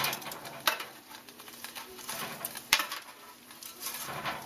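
Kitchen tongs clicking and scraping against a metal baking pan as breaded chicken pieces are turned over, a few sharp clicks spread out over the stretch.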